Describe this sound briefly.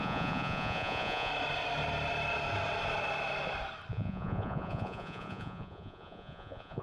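Motorboat engine and propeller passing close overhead, heard underwater: a loud whine made of several tones sliding up and down in pitch.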